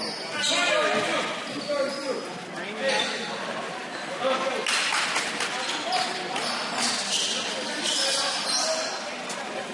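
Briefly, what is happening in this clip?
Indoor basketball game sounds echoing in a gym: a ball bouncing on the floor, with voices of players and spectators calling out.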